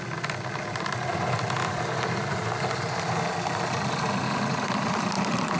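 Bachmann Class 57 00 gauge model locomotive running along the track: a steady motor hum with scattered light clicks, getting a little louder as it passes close by.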